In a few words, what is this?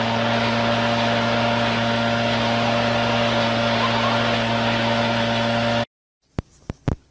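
leaf blower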